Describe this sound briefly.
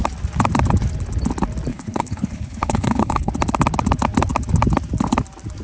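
Riding an electric bike: a dense, irregular clatter of knocks over a heavy low rumble, the bike and the recording phone's mount rattling, with wind on the microphone.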